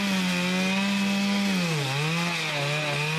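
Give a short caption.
Two-stroke chainsaw running at high revs at a log.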